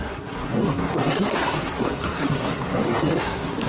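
Sea water washing and splashing against rocks, with wind buffeting the microphone.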